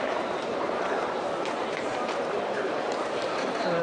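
Background ambience of a large hall: a steady hum of faint, distant voices with a few light taps, about a second and a half and two seconds in.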